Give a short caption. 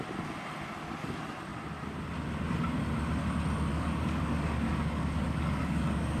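Maxxi Bimo rice combine harvester running while it harvests: a steady engine and threshing drone.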